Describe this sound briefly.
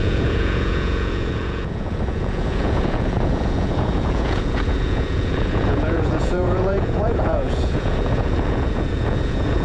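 KTM 1290 Super Adventure R's V-twin engine running steadily while riding at low speed. Its note rises and falls a few times with the throttle.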